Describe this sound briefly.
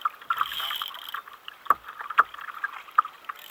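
Small waves lapping against a plastic kayak hull, with irregular splashes and light knocks.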